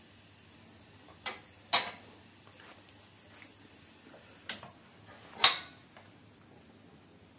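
Stainless steel kitchen tongs clinking against a grill pan and plate: four sharp clicks in two pairs, about one and a half seconds in and again about four and a half seconds in.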